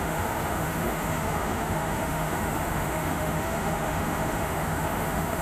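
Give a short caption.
Balkar B-525 combine harvester running steadily as it unloads paddy grain through its unloading auger, an even, unbroken machine drone with steady hum tones.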